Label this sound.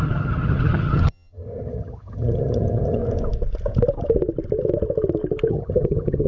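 boat motor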